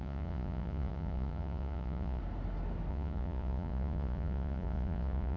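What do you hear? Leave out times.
Narrow-gauge toy train running, heard from a coach window: a steady rumble of wheels and coach as it runs close past a diesel locomotive and coaches on the next track.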